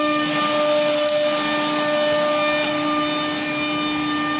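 Automatic-tool-change CNC router's spindle running with a steady whine, over a steady rushing noise.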